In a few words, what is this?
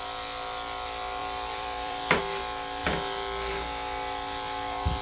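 dog clipper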